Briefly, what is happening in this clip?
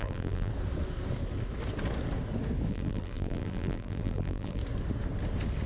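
Wind buffeting the microphone of a camera riding on a mountain bike at race pace, a steady low rumble, with frequent clicks and rattles from the bike over rough trail.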